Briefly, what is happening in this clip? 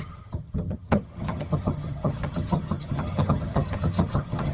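Wooden tilt mechanism of a homemade table saw being cranked by hand: the threaded rod turning and the wooden gear teeth clattering in a rapid, continuous rattle of clicks over a low hum.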